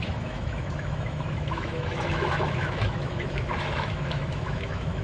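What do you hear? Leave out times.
Swimming-pool water splashing and lapping as people move and paddle through it, a steady wash of water with small splashes now and then.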